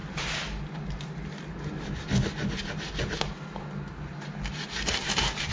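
Knife sawing slowly through the crisp, flaky puff-pastry crust of a baked galette des rois, giving faint, irregular crackling and rubbing, with the blade scraping on a wooden cutting board.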